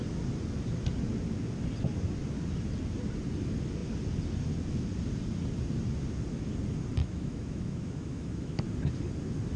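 Steady low rumble of wind on the microphone and ocean surf, with a few sharp thumps of a volleyball being hit, two of them close together near the end.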